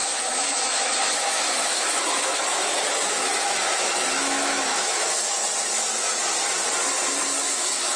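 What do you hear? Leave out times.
Handheld hair dryer blowing hard and steadily, its airflow shifting a little as it is moved around the head.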